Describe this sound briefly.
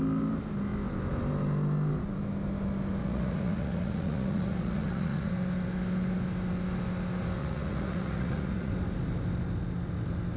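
2021 Kawasaki Z650's parallel-twin engine running under way.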